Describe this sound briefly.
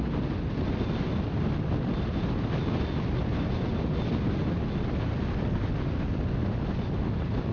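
Steady road noise of a car driving: tyres and wind in a continuous rumble, with a faint high whine at times.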